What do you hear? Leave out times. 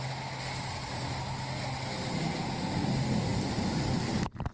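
Steady rush of water falling from a water-park cave waterfall into the lazy river, with a low hum that comes and goes.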